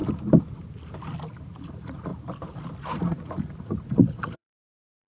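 Wind on the microphone and water noise aboard a small fishing boat at sea, with a few sharp knocks. The sound cuts off abruptly to silence about four seconds in.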